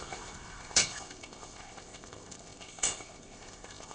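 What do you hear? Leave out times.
Hilsa pieces in mustard gravy sizzling in a pan, with a spatula stirring and scraping against the pan in irregular sharp clacks over a steady low sizzle.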